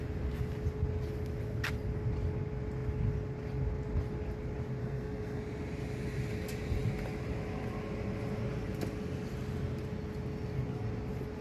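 Steady low outdoor rumble with a constant hum running under it, and one sharp click about one and a half seconds in.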